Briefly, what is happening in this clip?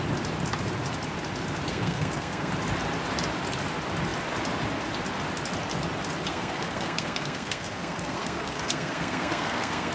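Steady heavy rain of a thunderstorm falling, with many close, individual drop hits in the hiss.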